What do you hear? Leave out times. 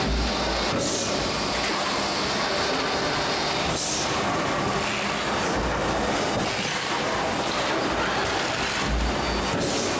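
MIR 540-tonne injection moulding press running: a loud, steady machine din.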